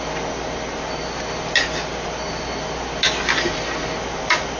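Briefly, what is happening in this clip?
Chopsticks clicking against a small ceramic dish as the simmered tuna eye is moved and turned: about a dozen sharp, irregular clicks.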